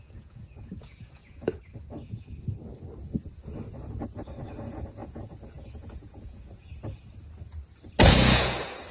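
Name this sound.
insects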